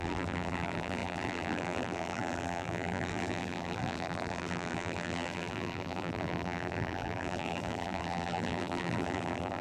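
Gentle sea waves washing steadily against the shore and pier, with wind rumbling on the microphone.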